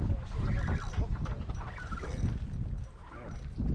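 Wind rumbling on the microphone out on the water, with faint voices in the background.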